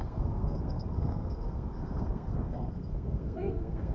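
Steady low rumble of wind buffeting the microphone, with faint voices now and then.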